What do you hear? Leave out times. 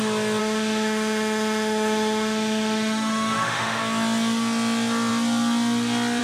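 Polaris Pro R four-cylinder engine, breathing through a 3D-printed 68 mm prototype throttle body, running loud under load on a dyno. Its note climbs slowly and steadily through a long pull.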